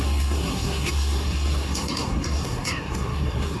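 Stainless steel serving tongs clinking against a stainless steel bowl of raw fish pieces: several light metallic clinks, each with a short ring, the loudest near the end, over a steady low rumble.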